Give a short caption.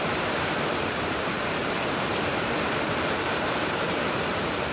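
Heavy rain pouring steadily onto dense leafy vegetation, a continuous even hiss.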